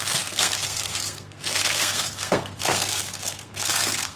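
Scrunched baking paper crinkling in bursts as it is pressed by hand into a loaf tin, with two sharper crackles about halfway through.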